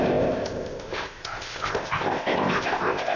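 German Shepherd-type dogs vocalizing excitedly, whining and giving short barks, as they jump on and greet a man.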